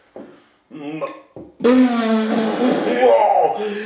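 A man's drawn-out, breathy vocal groan starting about two seconds in, after a few short, faint breaths or small knocks: a reaction to the burning heat of the chilli sauce.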